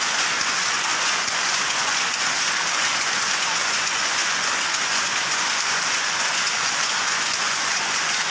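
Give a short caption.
Powerloom running at speed: a dense, fast, steady mechanical clatter.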